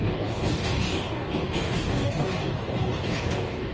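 R142A subway car running through the tunnel, heard from inside the car: a steady rumble of the wheels on the rails with irregular clicks and rattles over the track.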